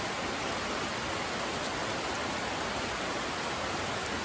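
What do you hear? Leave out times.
Steady rain falling on dense leafy vegetation: an even, unbroken hiss of drops that holds at one level throughout.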